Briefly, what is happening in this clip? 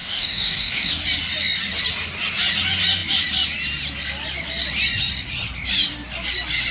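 A crowd of caged aviary birds calling at once: a constant overlapping mass of short, high squawks and chirps.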